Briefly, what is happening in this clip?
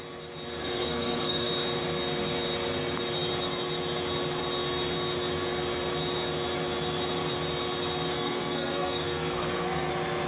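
Electric motor running at a steady pitch, a constant hum with a few shifts in its higher tones.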